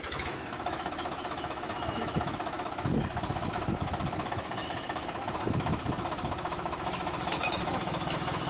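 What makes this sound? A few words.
tractor engine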